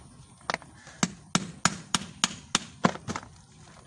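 Hammer blows on a knife set into the top of a catfish's skull, cutting open the brain case to reach the pituitary gland: about ten sharp strikes, coming in a steady run of roughly three a second through the middle.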